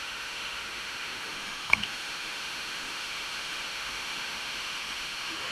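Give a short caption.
Steady hiss of a waterfall pouring into a pool.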